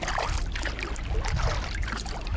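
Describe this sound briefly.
Kayak paddle strokes on calm water: the blades dipping and dripping in a steady run of small splashes and trickles, over a low rumble.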